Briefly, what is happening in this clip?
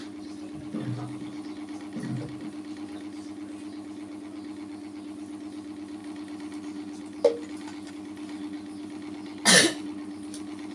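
Steady low machine hum, with a few brief sharp knocks.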